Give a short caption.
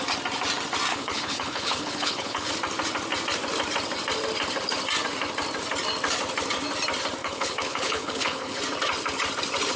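Kubota RT120 walk-behind tractor's single-cylinder diesel engine running steadily, with a rapid, even beat of firing strokes.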